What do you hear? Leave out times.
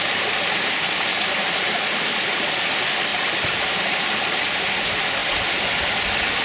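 Shallow rocky creek running over stones and small cascades: a steady, even rush of water.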